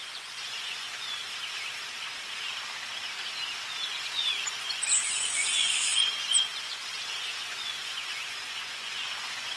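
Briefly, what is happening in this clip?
Looped nature-ambience track.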